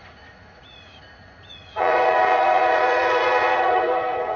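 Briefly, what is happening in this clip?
A diesel locomotive's air horn sounds the grade-crossing signal: two long blasts, a short one.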